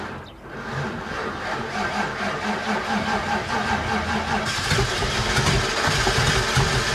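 Demolition-derby car's engine in a slow start: the starter cranks it over in a steady rhythm for several seconds, and it gets louder from about four and a half seconds in as the engine catches and runs.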